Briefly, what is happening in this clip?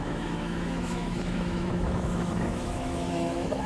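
Drift cars sliding through a corner, engines revving hard with the pitch sweeping up and falling back again and again as the throttle is worked, over tyres screeching. The sound jumps abruptly a few times, as between separate runs.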